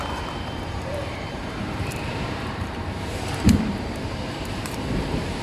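Light clicks and rustles of hands handling an electric scooter's wiring and frame, with one sharp knock about three and a half seconds in, over a steady low rumble.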